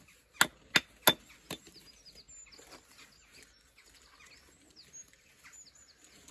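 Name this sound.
hammer on stone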